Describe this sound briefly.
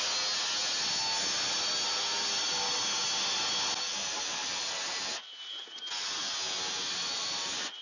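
Milwaukee cordless disc cutter slicing lengthwise through a corrugated steel cladding sheet, in about six loud runs separated by short pauses.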